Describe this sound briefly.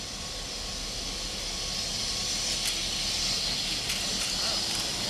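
EMD GP9RM diesel-electric locomotive's engine running as it leads a slow freight train toward the crossing, a steady low rumble growing louder as it nears.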